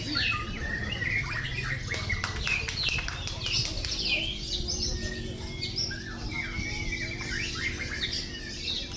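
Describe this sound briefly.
White-rumped shama (murai batu) singing a long run of varied whistled and chattering phrases.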